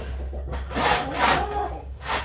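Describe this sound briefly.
Kittens shuffling and crawling in their bedding.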